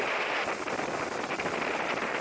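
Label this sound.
wind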